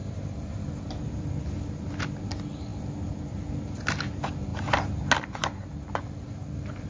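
Plastic toy trucks being handled and set down: light clicks and knocks, a cluster of them about four to six seconds in, over a steady low hum.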